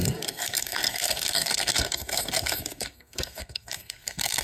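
Foil booster-pack wrapper crinkling and rustling in the hands as the stack of trading cards is slid out of it, with a run of small clicks and scrapes.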